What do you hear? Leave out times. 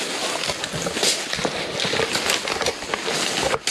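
Dry leaves and twigs crunching and rustling underfoot and against undergrowth as people push through dense forest, a steady stream of irregular crackles.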